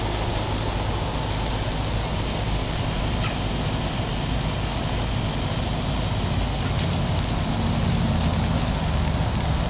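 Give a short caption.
Steady, high-pitched chorus of summer insects, an unbroken drone.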